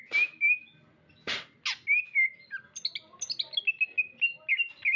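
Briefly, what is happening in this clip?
Female greater green leafbird (cucak ijo) singing: long phrases of rapid, short chirping notes, many falling in pitch, broken by brief pauses. A few sharp clicks fall between the notes.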